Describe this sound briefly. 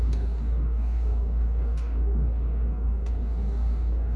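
Steady low rumble of a bus's engine running, heard inside the passenger cabin, with a couple of faint clicks.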